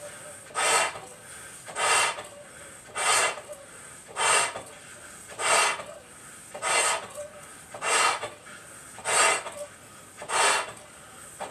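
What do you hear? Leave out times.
A person breathing hard and rhythmically while blowing up two Bo Bo balloons by mouth.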